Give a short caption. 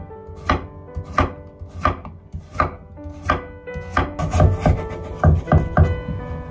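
Kitchen knife chopping a carrot on a wooden cutting board.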